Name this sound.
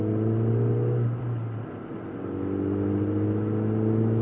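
car engine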